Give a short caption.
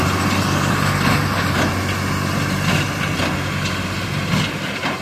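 John Deere 8410 tractor's 8.1-litre six-cylinder turbocharged diesel running steadily under load, pulling a New Holland BigBaler 9080 large square baler that is working through a hay windrow.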